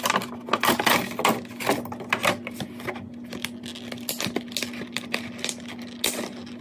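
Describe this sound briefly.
Plastic packaging and the cardboard of a doll box being handled and worked open: irregular crinkling, tearing and clicking.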